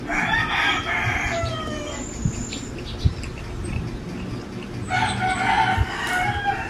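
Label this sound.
rooster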